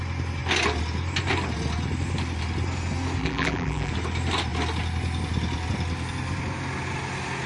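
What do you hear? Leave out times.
Tracked hydraulic excavator's diesel engine running steadily while the machine digs wet clay.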